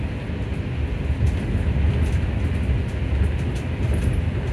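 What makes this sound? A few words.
electric bus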